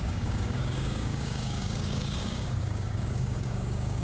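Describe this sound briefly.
Steady engine drone and road noise from a moving road vehicle.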